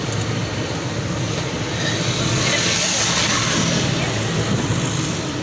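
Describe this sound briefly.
Steady low rumble and wind noise of an open-sided motor vehicle on the move.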